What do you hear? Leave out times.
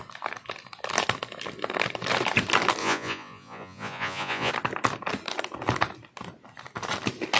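Plastic packaging of a diamond-painting kit crinkling and rustling as it is held and written on with a marker. The sound comes in irregular bursts of faint crackles with short pauses between them.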